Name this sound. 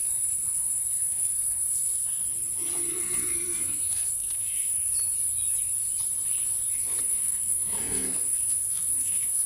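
pig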